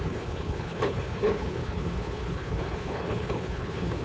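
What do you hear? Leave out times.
Kitchen knife dicing raw chicken breast on a plastic cutting board: scattered light taps of the blade on the board.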